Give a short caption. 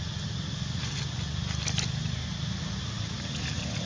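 Steady outdoor background noise.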